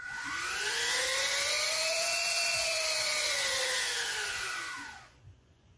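Small DC motor spinning a plastic propeller as a potentiometer sets its speed: its whine rises in pitch as it speeds up to a peak about halfway, then falls as it slows and stops a little after five seconds in. A faint steady high whine runs alongside.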